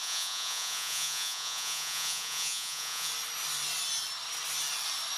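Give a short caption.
Handheld angle grinder with an abrasive disc running steadily while grinding the edge of a steel knife blade. A constant high motor whine sits over the rasping hiss of the disc on the metal.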